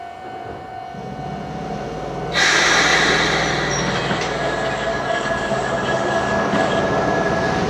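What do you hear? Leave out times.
Izuhakone Railway 5000-series electric train pulling away from a standstill.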